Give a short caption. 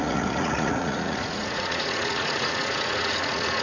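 Hwacheon VT 4500 vertical turning lathe taking a heavy roughing cut, 20 mm deep, in a large SM490A steel ring: the machine runs steadily, with the hiss and grind of the tool cutting and a few held tones.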